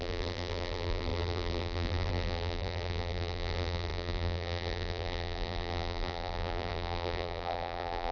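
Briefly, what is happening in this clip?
Twin-engine jet freighter's turbofan engines at take-off power on a wet runway.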